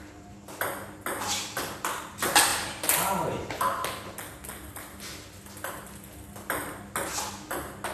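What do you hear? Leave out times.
Table tennis balls clicking off rubber paddles and bouncing on the table in an irregular run of sharp pings during backspin serve practice, with stray balls tapping on the floor.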